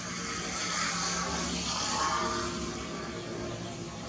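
A distant motor vehicle passing: a steady rushing engine noise that swells to a peak midway and then eases off.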